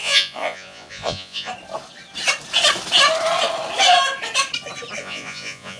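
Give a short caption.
Chickens clucking, with short repeated calls throughout and a few sharp knocks.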